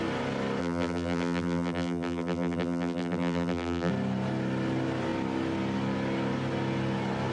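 Fishing boat's outboard motor running at a steady speed, with a steady hiss over it.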